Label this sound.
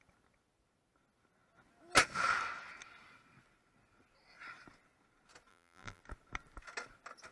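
howitzer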